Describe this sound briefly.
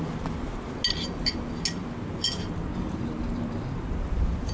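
Steel throwing knives clinking against each other in hand: four short metallic clinks.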